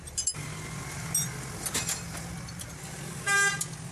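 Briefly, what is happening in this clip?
An engine running steadily with a low hum, with a few sharp metallic clinks of tools.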